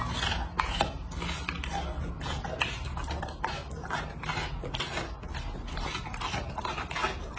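Alaskan Malamute eating raw meat: a quick, irregular run of wet clicks and smacks from its chewing and licking.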